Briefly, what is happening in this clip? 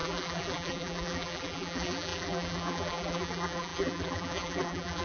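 Screw conveyor running while carrying sand up its tube and pouring it from the discharge spout: a steady, loud mechanical running noise with a low hum underneath and a few small knocks.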